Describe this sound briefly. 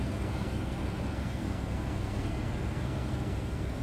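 Diesel engine of a Hamm tandem asphalt roller running steadily, a heavy low rumble.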